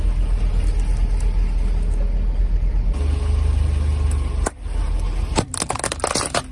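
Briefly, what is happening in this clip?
Car engine running low and steady.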